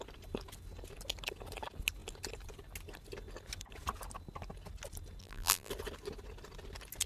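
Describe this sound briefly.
Mukbang eating sounds: chewing and lip-smacking on chocolate cake and biscuits, a dense run of sharp wet mouth clicks.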